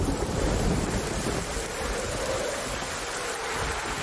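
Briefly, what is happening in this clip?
Thunderstorm: steady heavy rain with rolls of thunder that swell and fade several times.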